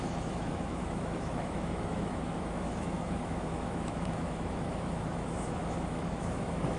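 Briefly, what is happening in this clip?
A 1996 Hino Blue Ribbon city bus's diesel engine idling steadily, heard from inside the cabin.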